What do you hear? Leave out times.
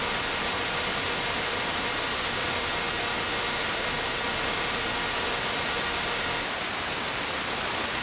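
Loud steady hiss.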